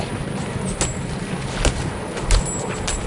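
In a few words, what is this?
machete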